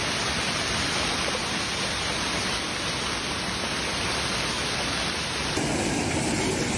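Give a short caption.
Severe hailstorm: hail and heavy rain pelting down as a dense, steady hiss. The sound changes abruptly a few times as one recording cuts to the next.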